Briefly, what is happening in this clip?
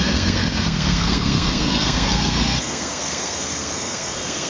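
Motor scooters and cars driving through flooded streets in heavy rain: engines running under a steady hiss of rain and water spray. The first part has a heavy low rumble and a tone that glides down and up in pitch.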